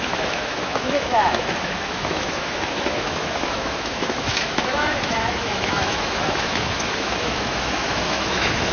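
Steady outdoor hiss of a busy city square, with faint voices of people nearby coming and going.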